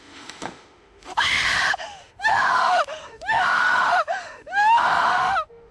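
A person screaming in alarm, four loud high shrieks about a second apart. The shrieks are loud enough to distort.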